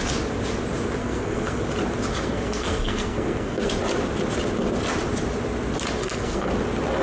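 Clear plastic packaging tray and plastic wrap crinkling and clicking as a hand works a boxed figure loose, starting about three and a half seconds in; before that only a faint steady background hiss.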